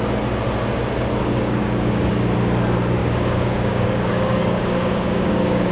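A steady low mechanical hum, like an engine running, over an even wash of outdoor noise.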